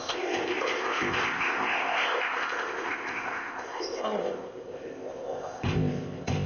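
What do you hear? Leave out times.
Live youth basketball game in a gymnasium: a ball bouncing on the court amid many voices shouting and talking.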